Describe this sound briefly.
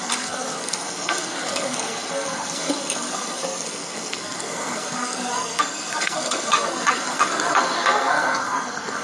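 Shellfish and egg frying with a steady sizzle on a large flat griddle while metal spatulas scrape and stir them, with scattered clicks of metal on metal.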